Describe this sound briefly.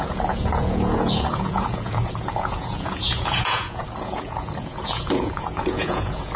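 Metal spoon and ladle stirring simmering broth in an aluminium pot.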